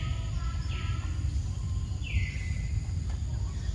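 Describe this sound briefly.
Outdoor ambience with a steady low rumble. A bird calls a few times, each call sliding down in pitch and levelling off.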